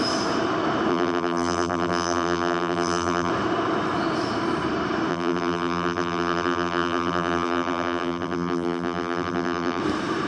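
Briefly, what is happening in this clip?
Daejeon Metro Line 1 train running through a tunnel: steady rumble of wheels on rail with a continuous droning hum.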